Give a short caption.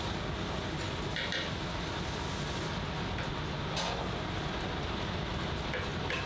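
A knife chopping fresh tarragon on a cutting board, heard as a few scattered sharp taps over a steady, loud, low rumble.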